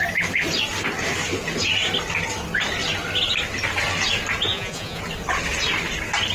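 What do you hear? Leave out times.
A flock of goslings and ducklings peeping as they feed, short high chirps coming one after another.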